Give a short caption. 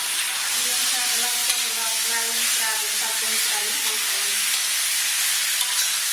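Pork ribs and lemongrass sizzling in a wok while a metal spatula stirs and scrapes them round the pan. The sizzle is a steady hiss, broken by occasional clicks of the spatula against the wok.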